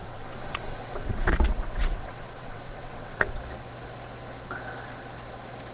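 Small clicks and taps of pliers and wire leads against the metal chassis of a tube radio, with a brief burst of louder knocks and bumps about one and a half seconds in, over a steady low hum.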